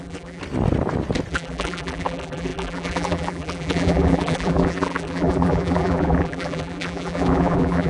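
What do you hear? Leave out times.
Wind buffeting the microphone as an electric mountain bike rolls down a dirt trail, its tyres crunching over loose stones and the bike rattling over bumps in many sharp clicks.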